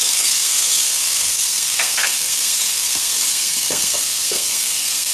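Sliced carrots sizzling in hot olive oil in a sauté pan: a steady hiss, with a few faint clicks about two and four seconds in.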